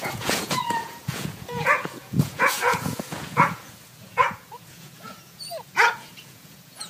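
Bernese mountain dog puppy giving a string of short barks, several close together and one more a little later.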